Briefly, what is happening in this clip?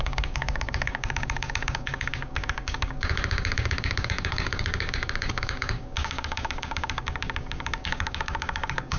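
Continuous fast typing on an FBTKL mechanical keyboard with Gateron Ink linear switches on a flexible POM plate, top mount, soldered PCB and force-break mod, giving a rather quiet keystroke clack.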